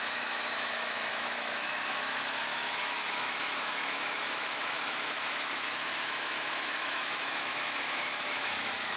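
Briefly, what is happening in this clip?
Yamaha Grizzly 450 quad's single-cylinder four-stroke engine running steadily, its pitch drifting slowly up and down.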